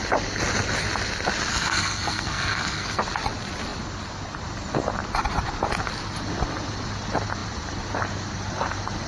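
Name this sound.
footsteps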